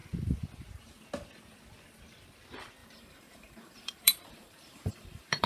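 Metal utensils and dishes clinking during food preparation: a few scattered clicks, one bright ringing clink about three and a half seconds in, then a quick run of clinks near the end.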